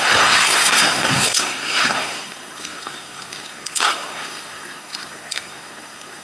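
Rustling and handling noise from a person holding a steel mug, ending in a sharp click about one and a half seconds in; after that only a few faint clicks.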